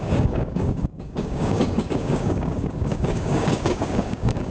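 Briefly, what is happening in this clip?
The Sóller railway's electric train running, heard from on board: steady rumble and rattle with the wheels clicking over the rail joints, dipping briefly a few times.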